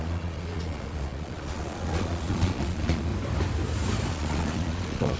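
Freight train tank cars rolling past close by: a loud, steady low rumble of steel wheels on the rails, with sharp clicks as the wheels cross rail joints.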